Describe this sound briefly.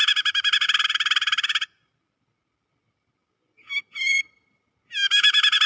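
Lure recording of a prinia (prenjak) giving the harsh, rapid buzzing chatter of a trapped bird in distress.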